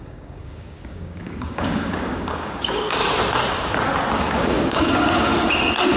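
Table tennis rally: the ball clicks sharply off the rackets and the table in quick alternation, about two hits a second, starting about two seconds in after a short hush.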